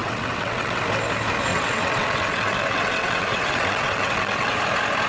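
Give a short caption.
Lifted pickup truck rolling slowly past with its engine running.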